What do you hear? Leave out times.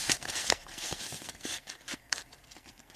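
Sheet of paper being folded and creased by hand.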